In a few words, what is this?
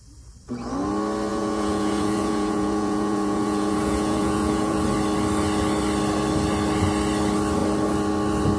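pressure washer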